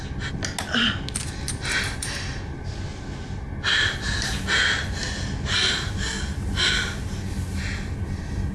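A woman's heavy, ragged breathing and gasps, breath after breath, over a steady low hum. A single sharp click sounds about half a second in.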